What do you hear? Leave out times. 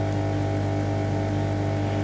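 Hot-air rework station blowing steadily onto the AS15 gamma IC on an LCD TV's control board, heating the chip's solder: a steady hum with an even hiss of air.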